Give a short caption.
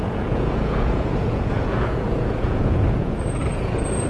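Motorcycle riding in traffic: steady wind and road noise with engine sound.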